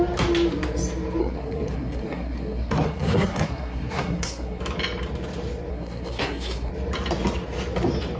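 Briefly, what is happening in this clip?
Household items being handled and set down on a kitchen counter during cleaning: scattered light clicks and knocks at irregular intervals.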